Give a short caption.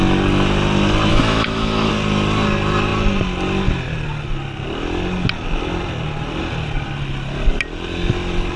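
Yamaha Breeze 125 quad's single-cylinder four-stroke engine running while being ridden.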